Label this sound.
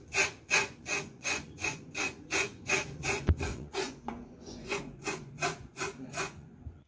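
coconut grater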